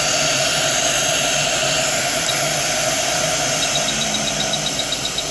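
Quick 881D hot air rework station's handpiece blowing a steady hiss of air that slowly gets quieter as the air flow is turned down, with a rapid run of faint high ticks in the second half while the air-down button is held. Its heating element has failed, so the air comes out unheated.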